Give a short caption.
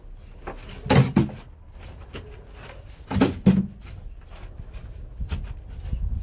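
A garden hoe digging and turning soil mixed with organic waste in an old bathtub.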